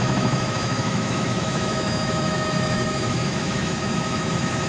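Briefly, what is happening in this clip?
Helicopter engine and rotor running steadily, heard from inside the cabin: a dense low drone with a steady high whine over it.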